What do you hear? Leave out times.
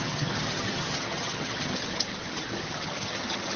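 Steady rain falling on pavement and hard surfaces, with the sharp taps of individual drops landing close by scattered throughout.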